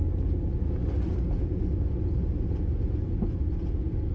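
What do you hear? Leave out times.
Steady low rumble of an airliner after landing.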